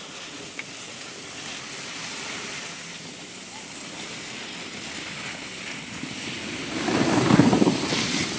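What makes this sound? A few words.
skis on snow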